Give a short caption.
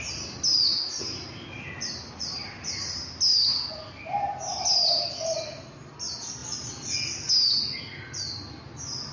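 Female white-eye calling.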